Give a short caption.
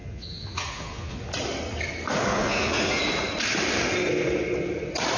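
Badminton rally.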